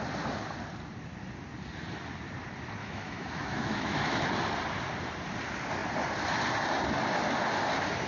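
Small waves breaking and washing up on a sandy beach, in two surges, the second and louder one near the end.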